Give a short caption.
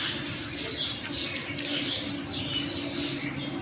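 Small birds chirping in quick repeated short calls in the background, over a faint steady low hum.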